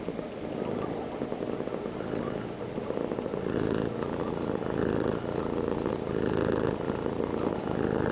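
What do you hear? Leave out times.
Domestic cat purring steadily close to the microphone.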